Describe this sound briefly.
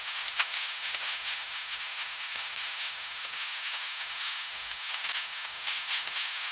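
Corset laces and fabric being handled at high speed, the laces sliding through metal grommets: a fast, thin rustling hiss scattered with small ticks and clicks.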